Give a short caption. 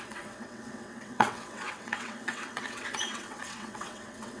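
Metal spoon stirring wheat flour into batter in a glass bowl, with soft scraping and scattered clinks of the spoon against the glass.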